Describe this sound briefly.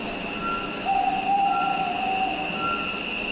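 Night-time animal calls.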